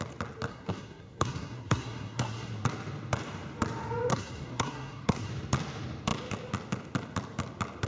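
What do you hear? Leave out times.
Basketballs dribbled hard on a sports-hall floor, mostly two balls at once, making a fast, steady run of bounces that echo in the large hall.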